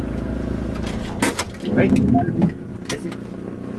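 Car running along a road, its engine and road noise heard as a steady low hum from inside the cabin. A few short sharp noises and a brief spoken word sit over it.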